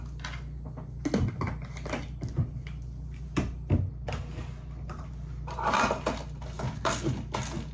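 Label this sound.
liquid pouring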